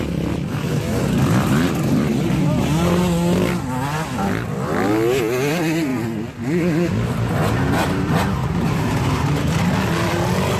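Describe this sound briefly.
Several off-road dirt bikes ride past one after another, their engines revving up and down over uneven muddy ground.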